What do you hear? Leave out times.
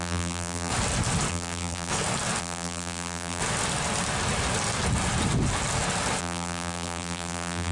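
Heavy rain pouring steadily in a spring thunderstorm, a dense even hiss of drops on ground and foliage, with a few short low thumps.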